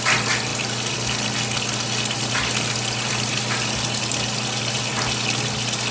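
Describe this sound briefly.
GE WCSR2090D2WW top-load washer filling: a steady stream of water pours from the fill inlet into the tub onto the clothes, with a steady low hum underneath.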